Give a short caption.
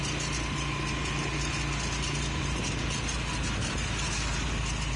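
Motor vehicle engine running steadily while driving along a road, with wind and road noise, heard from on board.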